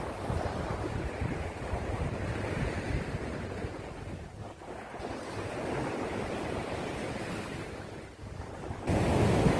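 Surf washing onto a sandy beach, with wind buffeting the microphone. The wash jumps suddenly louder about three-quarters of the way through.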